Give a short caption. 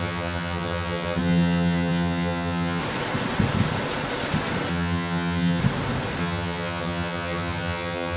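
Hailstorm: a steady hiss of hailstones pelting a grassy field.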